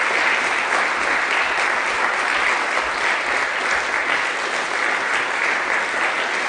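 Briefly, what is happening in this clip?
Audience applauding, a dense, even clapping that keeps up steadily without a break.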